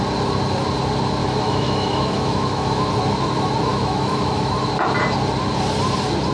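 A steady machine drone with a wavering tone that rises and falls a couple of times a second. One sharp knock comes about four and a half seconds in.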